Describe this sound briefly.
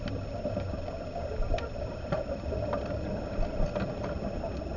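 Underwater ambience picked up through a camera housing.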